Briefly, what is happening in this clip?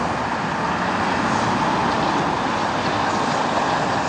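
Steady diesel engine and tyre noise of a semi truck hauling an oversize load on a lowboy trailer, over road traffic.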